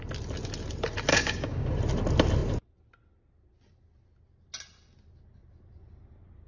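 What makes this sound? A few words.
dog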